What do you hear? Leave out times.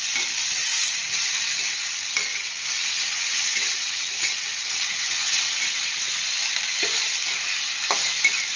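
Potatoes and ridge gourd flowers sizzling in a kadai as a metal spatula stirs them.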